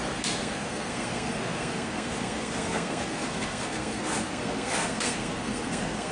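Steady room hiss with a few faint soft taps and rustles as a person walks out on his hands over an exercise ball on a carpeted floor.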